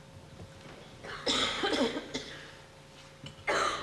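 Two coughs: a loud one about one and a half seconds in, lasting under a second, and a shorter one near the end.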